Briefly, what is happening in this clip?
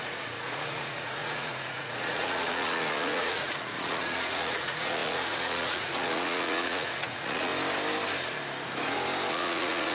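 Side-by-side UTV engine running under way, its pitch rising and falling again and again as the throttle is worked.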